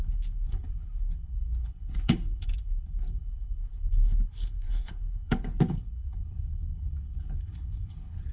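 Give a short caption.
Fuel hoses and their metal fittings being handled and pushed together by hand, giving scattered clicks and small rattles.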